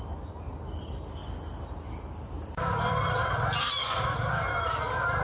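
Geese honking as they fly overhead, starting suddenly about two and a half seconds in, with two louder honks about a second and about three and a half seconds later. Before that, only a low outdoor rumble.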